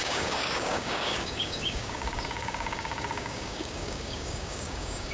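A woodpecker drumming: one fast, even roll of knocks on wood lasting about a second, starting about two seconds in. Before it, wind gusts on the microphone, and a few faint high bird chirps follow near the end.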